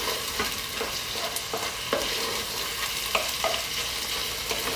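Beef chunks sizzling as they sear in a hot enameled pot, with a steady frying hiss. A wooden spoon stirs them, giving irregular light knocks and scrapes against the pot.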